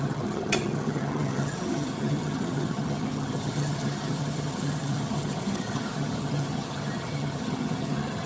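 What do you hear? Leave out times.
Marinated duck meat sizzling steadily on a hot grill grate. A few sharp clicks of metal tongs and chopsticks against the grate and meat stand out.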